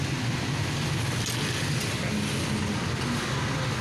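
Steady road traffic noise, a continuous low rumble and hiss, with a short click about one and a half seconds in.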